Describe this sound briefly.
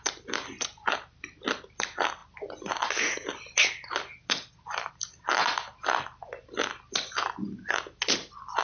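Close-miked biting and chewing of hard white chalk sticks: crisp, irregular crunches one after another.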